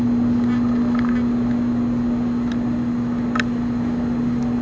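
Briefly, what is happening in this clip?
Hair dryer running steadily, a constant hum over a rush of air, drying a damp shirt.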